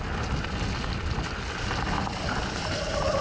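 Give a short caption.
Wind buffeting the camera microphone while a mountain bike rolls fast down a dirt forest trail, with tyre noise and rattling knocks from the bike over bumps.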